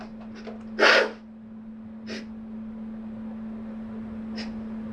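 A man crying, with sharp sniffing breaths: a loud one about a second in, then two fainter ones, over a steady low hum.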